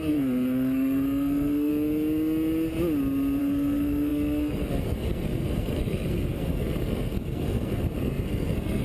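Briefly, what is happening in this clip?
Supermoto motorcycle engine idling.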